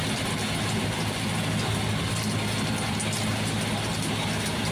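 Heavy engines running steadily with a low, even hum.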